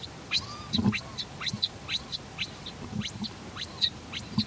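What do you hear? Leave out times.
Baby macaque crying.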